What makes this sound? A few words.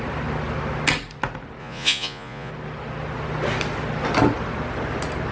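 hand tools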